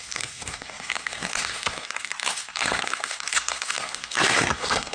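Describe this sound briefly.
Bubble wrap and paper packaging crinkling and rustling as it is unwrapped by hand, full of sharp crackles.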